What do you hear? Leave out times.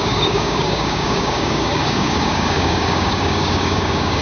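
Harjeet self-propelled combine harvester running steadily as it moves into standing wheat, engine and threshing works going together.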